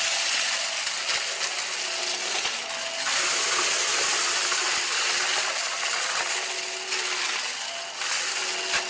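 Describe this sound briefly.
Close-miked Hart stick vacuum running at steady speed, its motor humming under a constant crunching and rattling as it sucks up heaps of confetti and sequins from the carpet.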